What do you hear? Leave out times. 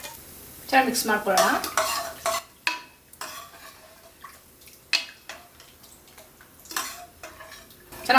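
A steel ladle stirring sambar in an aluminium pressure cooker, with scattered clinks and scrapes of metal against the pot.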